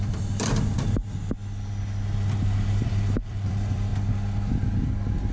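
Baking tray slid onto a metal oven rack, giving a few sharp clicks and knocks in the first second and a half and one more knock about three and a half seconds in. A steady low hum, typical of an oven's fan, runs underneath.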